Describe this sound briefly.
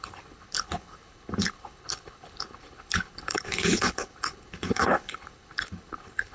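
Close-miked chewing and wet mouth sounds of a person eating chicken and rice: irregular soft smacks and clicks.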